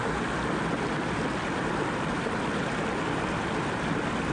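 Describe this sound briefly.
Shallow stream water rushing over stones in a steady wash.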